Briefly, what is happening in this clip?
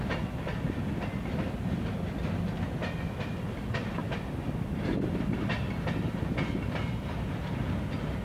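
Freight train of covered hopper cars rolling past: a steady low rumble with irregular clicks and clanks of wheels over rail joints, and a couple of brief faint squeals.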